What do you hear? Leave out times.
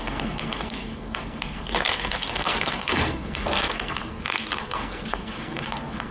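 Plastic and paper packaging crinkling and rustling in the hands as chains are unwrapped from their white packets, in irregular handling bursts.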